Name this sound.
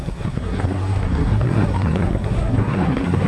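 drone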